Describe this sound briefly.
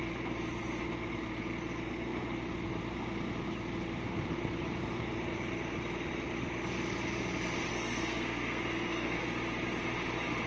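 Mini crawler excavator running steadily as it is operated, swinging and working its boom and arm; the engine note shifts in pitch a few times under the changing hydraulic load.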